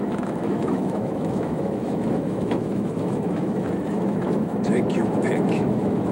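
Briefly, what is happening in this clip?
Steady rumble of a railway carriage rolling along, heard from inside the car.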